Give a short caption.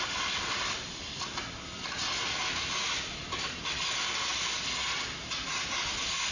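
Arc welding on structural steel.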